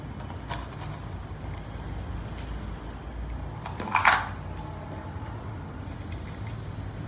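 Small sounds of potting soil being worked into a ceramic pot: a light click, then scattered ticks and scrapes. About halfway through comes one short, louder clatter of the cut plastic-bottle soil scoop being set down on the wooden table. A steady low hum runs underneath.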